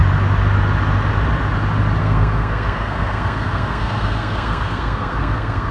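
A steady low engine hum over a constant background hiss, easing slightly about halfway through.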